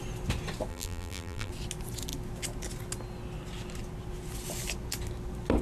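Light plastic clicking and scraping as a thick trading card is slid into a rigid plastic top loader, ending in a few sharp plastic clacks near the end.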